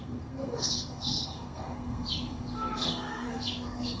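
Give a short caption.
Small songbird chirping: about ten short, high chirps in irregular bursts, several coming in quick pairs or runs of three.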